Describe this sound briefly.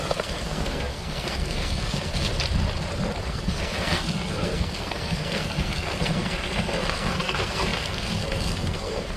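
Wind buffeting the camera's microphone as a cyclocross bike is ridden through mud, over the steady rumble of the tyres and bike on the soft ground, with an occasional knock.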